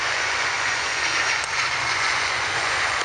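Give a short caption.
McDonnell Douglas MD-11 trijet's engines running loud as it lands and rolls out.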